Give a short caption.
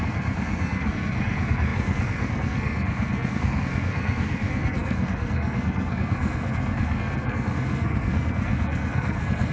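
Engine of a small water-well drilling rig running steadily while the rig drills, with a continuous hiss over it.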